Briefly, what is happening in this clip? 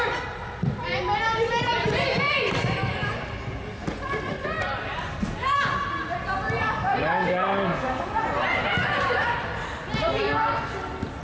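Girls' and other voices shouting and calling across an indoor soccer field.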